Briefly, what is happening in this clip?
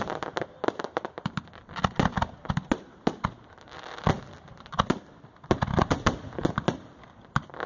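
Aerial fireworks shells bursting in rapid, overlapping succession, many sharp bangs, with stretches of dense crackling between them.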